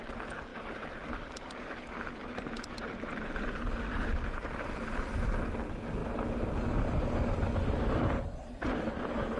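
Wind buffeting the bike-mounted camera's microphone, mixed with mountain bike tyres rolling over loose volcanic gravel. It is a steady rumbling rush that dips briefly near the end.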